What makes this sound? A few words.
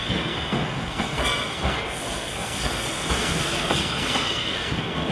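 passenger train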